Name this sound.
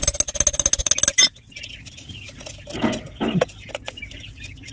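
pump rotor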